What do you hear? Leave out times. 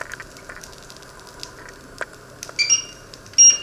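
Touch-control panel of a glass-ceramic hob beeping as its buttons are pressed to set the power level and timer.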